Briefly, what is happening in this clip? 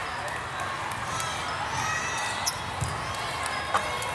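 Indoor volleyball play: the ball struck now and then with sharp smacks, and sneakers squeaking on the court, over the steady chatter and shouts of spectators filling a large hall.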